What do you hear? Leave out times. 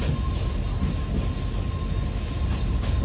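Narrow-gauge Alishan Forest Railway passenger train running slowly, heard on board.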